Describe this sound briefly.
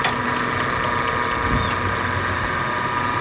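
Metal lathe running steadily with a constant whine while machining a pistol barrel blank.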